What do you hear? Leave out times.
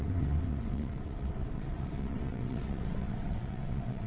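Steady low rumble and hum inside an MTR M-Train car standing at the platform.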